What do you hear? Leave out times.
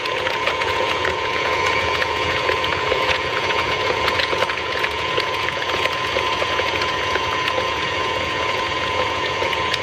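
KitchenAid tilt-head stand mixer running, its beater churning cream-cheese cheesecake batter in the steel bowl, with light clicks and knocks throughout.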